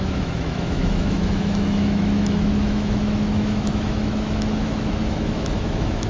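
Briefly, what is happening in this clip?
Steady rumble and engine hum of a moving vehicle heard from inside.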